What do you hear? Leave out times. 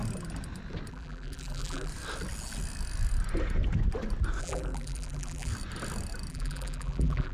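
Water lapping and knocking against the hull of a small aluminium boat.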